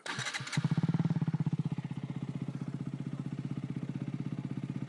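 KTM Duke 125's single-cylinder engine, fitted with an Akrapovic exhaust, cranked over by the starter for about a second, catching about half a second in, running loudest for a moment, then settling into a steady idle.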